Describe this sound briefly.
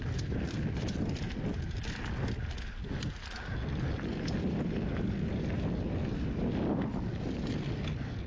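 Mountain bike riding fast down a dirt singletrack: wind buffeting the camera microphone over a steady rumble of knobby tyres on dirt.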